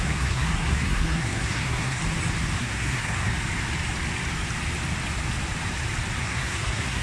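Steady rush of shallow stream water running over rocks, with a low rumble underneath.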